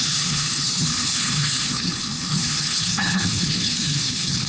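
Butter and oil sizzling in a hot stainless steel pan, a steady frying hiss as the fat heats before the chicken goes in. There is a knock at the very start and a short metallic click about three seconds in.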